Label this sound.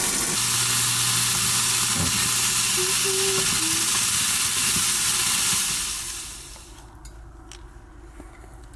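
frying pan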